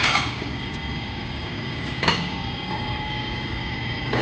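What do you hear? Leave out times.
Dishes and cutlery clinking and clattering at a table.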